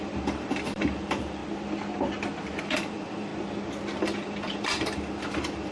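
Scattered light clicks and taps of wires and a small circuit board being handled inside a record player's case, the loudest knock about four and a half seconds in, over a faint steady hum.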